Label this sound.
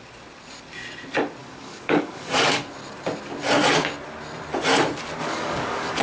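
hand plane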